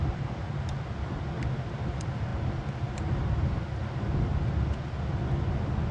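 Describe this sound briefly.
A steady low hum throughout, with scattered light clicks as a plastic automotive fuse is worked into its slot in a car's under-hood fuse box.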